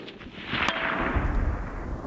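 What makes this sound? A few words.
rifle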